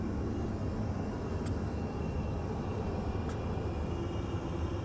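Steady low rumble of an airliner's cabin noise, heard in the aircraft lavatory, with two faint clicks nearly two seconds apart.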